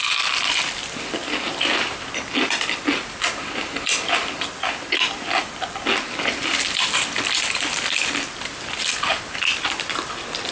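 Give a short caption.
Close-miked biting and chewing of crispy Korean fried chicken: irregular sharp crunches and crackles of the breaded crust.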